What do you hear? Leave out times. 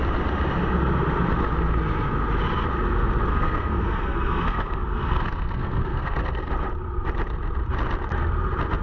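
Onboard sound of an Arrma Infraction 8S RC truck running on asphalt.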